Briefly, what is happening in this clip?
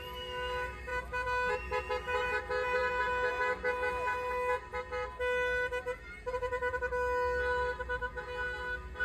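Several car horns honking together in long, overlapping blasts, with voices underneath: a wedding car convoy setting off.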